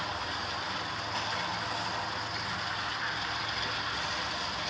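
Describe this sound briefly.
Railroad tank cars of a freight train rolling past: a steady clatter and rumble of steel wheels on the rails that does not let up.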